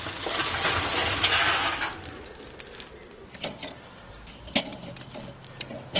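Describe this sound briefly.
Glowing charcoal poured out of a chimney starter onto a kettle grill's charcoal grate.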